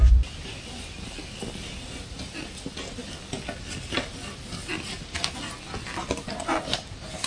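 A low thump, then faint scattered ticks and rustling over a steady hiss.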